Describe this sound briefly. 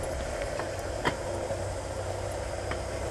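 Steady rumble of water boiling in an aluminium pot over a wood fire.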